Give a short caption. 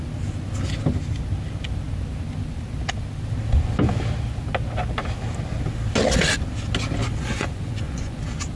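Handling of a two-part epoxy syringe and its cardboard-and-plastic package: scattered rustles and clicks, a few of them louder, over a low steady hum.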